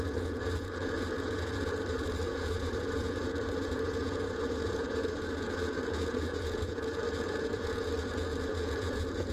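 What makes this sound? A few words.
bicycle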